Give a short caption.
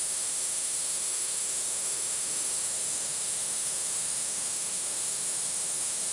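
Steady loud hiss of a compressed-air blast on a CNC milling machine, blowing through the nozzles onto the cutter as it mills a steel vise jaw.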